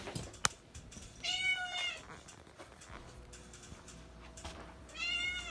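Cat meowing twice, two arched calls a little over three seconds apart, with a sharp click shortly before the first.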